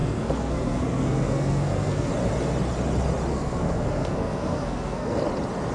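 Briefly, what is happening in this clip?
Road traffic on a street alongside.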